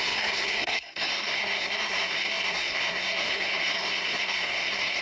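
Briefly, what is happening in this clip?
P-SB7 spirit box's radio-sweep static played back from a recording: a loud, steady hiss.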